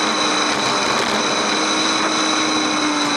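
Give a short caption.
Motorcycle engine running while riding, its pitch rising and falling repeatedly as the rider accelerates and eases off, over steady wind and road noise.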